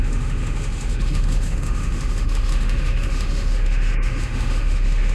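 Steady low rumble of a boat's engine running, heard from on board.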